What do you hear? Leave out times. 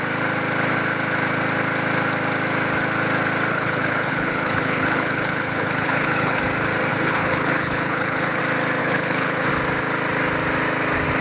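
Briggs & Stratton single-cylinder four-stroke engine on a Yard Machines (MTD) 22-inch push mower running at a steady speed.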